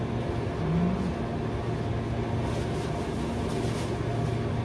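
Noisy, steady hum and whir of refrigeration machinery at a supermarket fish counter, a constant low drone with a few even tones running through it.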